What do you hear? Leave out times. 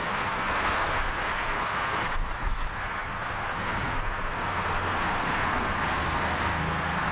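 Jet engines of a Boeing 777-300ER (GE90 turbofans) on final approach.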